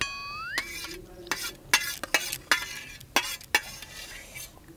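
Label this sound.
spoon on plate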